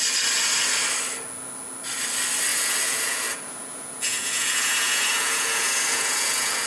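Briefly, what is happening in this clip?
Spindle gouge cutting into spinning wood on a lathe.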